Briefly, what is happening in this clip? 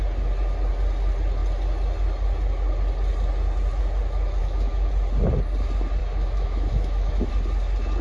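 V/Line N class diesel-electric locomotive running as it creeps slowly along the tracks hauling passenger carriages: a steady low engine rumble, with a few knocks and clicks from the wheels and rails.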